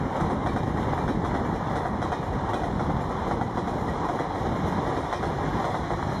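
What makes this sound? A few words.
train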